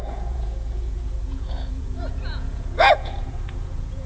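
Farmyard poultry calling: two short calls, one at the start and one about three seconds in, with a few fainter sounds between, over a low steady hum.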